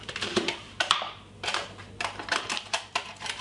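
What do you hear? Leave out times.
Irregular clicks, taps and clatter of spice containers and a metal spoon being handled on a kitchen worktop, over a steady low hum.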